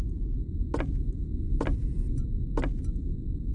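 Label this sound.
ticking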